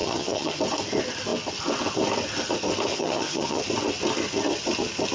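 Beaten egg frying in oil in a steel pot while being stirred: faint sizzling with quick, irregular scraping and crackling from the stirring.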